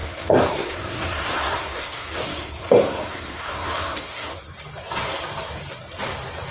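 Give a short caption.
Wooden spoon stirring thick grated-carrot halwa in a nonstick wok.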